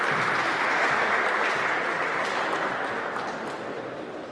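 A crowd applauding in a sports hall: dense clapping that tapers off over the last couple of seconds.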